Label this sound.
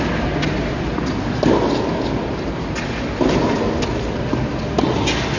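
tennis ball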